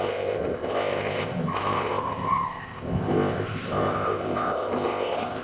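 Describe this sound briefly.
Cars spinning donuts and doing burnouts. Their engines rev up and down over and over while the tyres squeal and skid on the pavement.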